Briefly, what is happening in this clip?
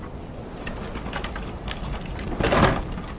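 Gusty wind buffeting the microphone, a rough rumbling noise that surges in several loud gusts and eases between them.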